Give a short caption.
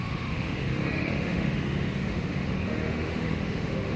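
Diesel-hauled ballast train passing close by, the locomotive engine and loaded wagons rumbling over the rails.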